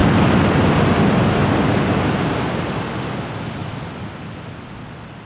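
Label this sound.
sea waves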